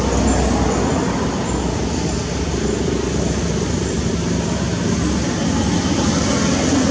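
Steady rumble and hiss of road traffic, unbroken throughout.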